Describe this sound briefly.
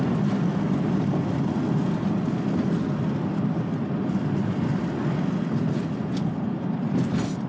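Steady engine and tyre rumble inside the cabin of a moving VW T5 Transporter van.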